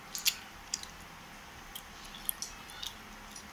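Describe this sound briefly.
A child chewing a mouthful of rice and meat eaten by hand.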